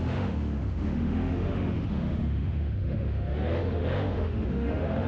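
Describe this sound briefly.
ATV engine running close by at trail speed, the throttle rising and falling, with clatter and knocks as the machine jolts over rocks and ruts.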